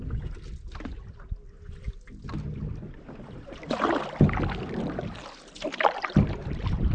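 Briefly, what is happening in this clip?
A canoe being paddled on choppy water: uneven splashing and lapping of water against the hull, with low wind rumble on the microphone.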